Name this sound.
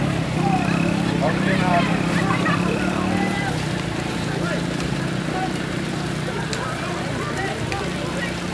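voices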